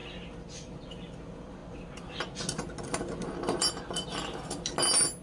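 Metal hand tools clinking on a workbench as a pair of pliers is picked up from among other tools and its jaws closed on the metal ferrule of a rusty screwdriver. The clicks come in a cluster through the second half, ending in a short ringing metal clatter, the loudest sound.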